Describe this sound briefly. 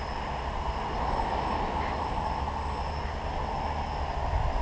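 Tricopter's electric motors whining steadily in flight overhead, with wind rumbling on the microphone.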